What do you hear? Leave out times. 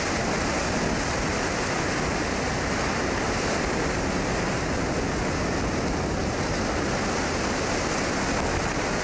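Rough seas breaking over a bulk carrier's bulwark and washing across its deck, with wind on the microphone: a steady rush of water and wind.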